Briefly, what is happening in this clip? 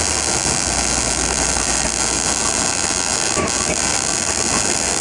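MIG welding arc burning continuously on sheet steel, a steady hiss, broken off for an instant a few times as the arc stops and restarts.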